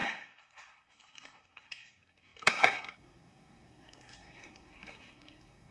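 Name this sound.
ice and pouring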